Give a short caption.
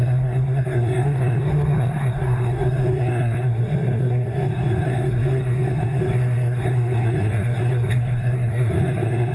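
A BMW E36 325's M50 inline-six engine running hard, heard from inside the stripped race car's cabin, with the revs climbing through the gears.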